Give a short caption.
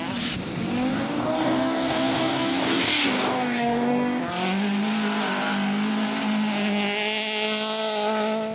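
Rally cars driven flat out past the spectators, one after another: engines revving hard up and down through the gears, with sharp cracks and the tyres sliding on gravel and tarmac.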